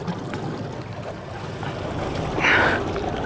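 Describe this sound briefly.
Water lapping and sloshing against the hull of a drifting fishing boat, with three short splashes or knocks.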